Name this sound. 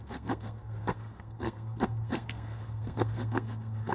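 hand saw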